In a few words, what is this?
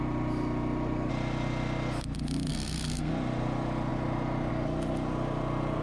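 welding arc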